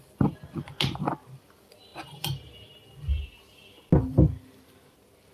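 Metal spoon and the nonstick inner pot of a mini electric cooker being handled: a series of knocks and clinks, the loudest two coming close together about four seconds in, with a short ringing tone.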